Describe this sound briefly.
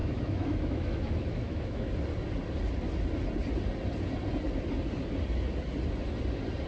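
Freight cars of a manifest train rolling past: a steady, loud rumble of steel wheels on rail with clickety-clack over the joints.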